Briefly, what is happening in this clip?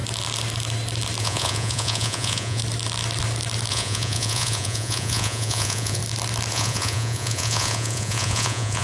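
MIG (GMAW) welding arc burning continuously through a single-pass weld on metal plate: a steady crackling sizzle with a constant low hum underneath, unbroken throughout.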